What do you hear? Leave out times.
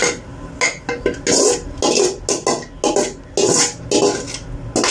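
Metal ladle and spoon clinking and scraping against aluminium cooking pots as chicken curry is spooned and spread over rice.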